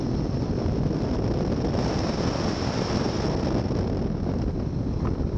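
Steady, loud rush of airflow buffeting the microphone of a camera mounted on a hang glider in flight.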